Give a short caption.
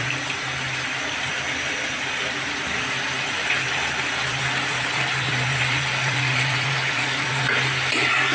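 A metal spatula scrapes and knocks against a wok while a prawn and taro-stolon curry is stirred, over a steady sizzle of the curry frying in its spices, the sauté (kosha) stage before water is added.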